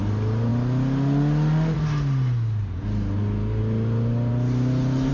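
Carbureted four-cylinder engine of a 1977 Dodge Colt (Mitsubishi Lancer), heard from inside the cabin, pulling through the gears: the engine note climbs, drops sharply at an upshift about two seconds in, then climbs again more slowly in the next gear.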